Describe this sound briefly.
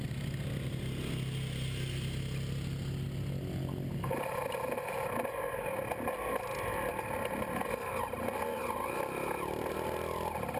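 Honda CR125's two-stroke single-cylinder engine.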